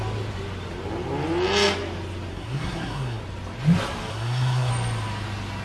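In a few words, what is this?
car engine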